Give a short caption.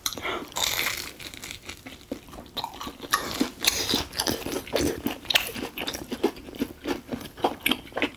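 Close-miked chewing and biting of crispy fried Korean corn dogs with a breadcrumb and sugar coating: a dense, irregular run of crunchy crackles and wet chews.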